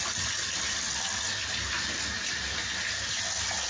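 Bathroom sink tap running steadily while hands are washed under it.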